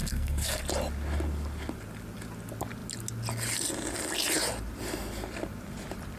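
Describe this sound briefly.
Close-miked bites into chilled watermelon wedges: crisp, juicy crunches and wet chewing, repeated in bursts with sharp clicks between.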